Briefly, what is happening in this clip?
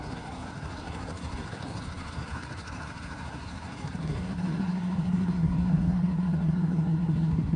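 A 2012 Blue Bird Vision school bus engine idling steadily.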